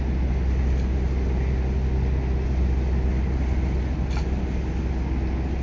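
Marine engine running steadily: a low rumble with a constant hum, unchanging throughout. A faint click about four seconds in.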